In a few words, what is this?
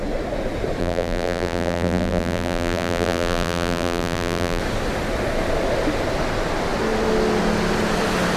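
water ambience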